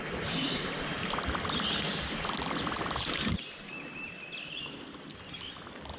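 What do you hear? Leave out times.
Whopper Plopper topwater lure being reeled across the water surface.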